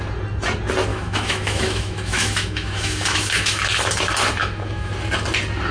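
Irregular crinkling and rustling of plastic packaging and cloth being handled and unwrapped by hand, over a steady low hum.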